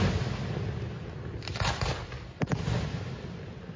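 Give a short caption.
Fireworks display.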